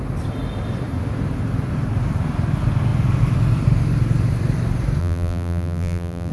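A motor vehicle passing: a low rumble that swells to its loudest about three and a half seconds in, then fades away.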